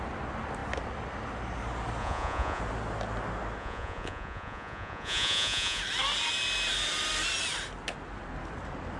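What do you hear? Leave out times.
Stihl battery top-handle chainsaw running in bursts, its electric motor whining up in pitch at each trigger pull.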